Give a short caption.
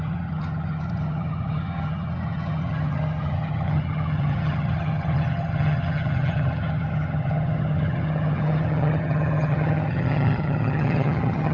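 New Holland 3630 tractor's three-cylinder diesel engine running steadily under load, pulling a double disc harrow through dry tilled soil.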